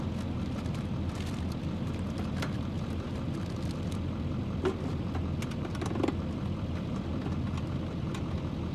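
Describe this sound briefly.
A car's engine idling steadily.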